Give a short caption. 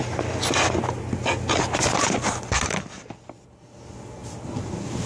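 Handling noise from a phone being picked up and repositioned: irregular rubbing, scraping and knocks against its microphone, coming in uneven bursts with short pauses.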